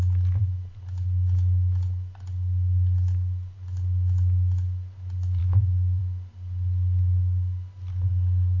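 Computer mouse clicking repeatedly, many single clicks and some quick pairs, over a loud low hum that swells and fades about every second and a half.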